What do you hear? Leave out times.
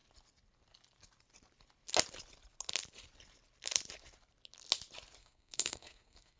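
Hand-played slime with crunchy toppings being squished, stretched and folded, giving sharp crunching crackles and pops in clusters.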